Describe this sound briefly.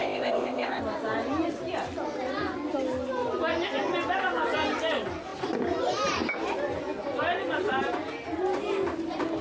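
A room full of young children chattering and talking over one another.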